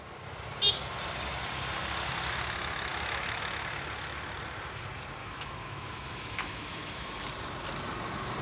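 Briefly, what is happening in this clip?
A motor vehicle passing along the road.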